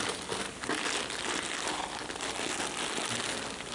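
Hands rummaging through a cardboard box of giveaway t-shirts: an irregular run of rustling and scraping as the items are pulled about.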